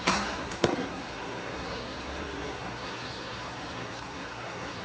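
Two sharp impacts about half a second apart: a baseball being blocked by a catcher kneeling in full gear.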